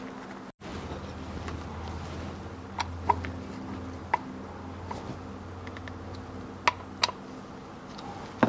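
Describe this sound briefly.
Scattered small clicks and ticks of screws and a screwdriver being worked into the back of a tachometer's chrome metal housing, over a low steady hum.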